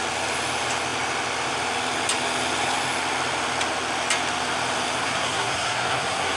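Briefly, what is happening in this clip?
John Deere 7530 Premium tractor's six-cylinder diesel engine running steadily under load while ploughing.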